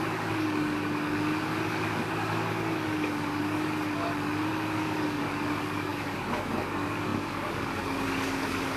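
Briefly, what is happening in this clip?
Diesel engine of small earthmoving machinery running.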